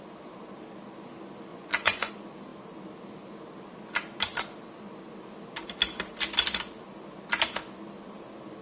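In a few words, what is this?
mechanical keyboard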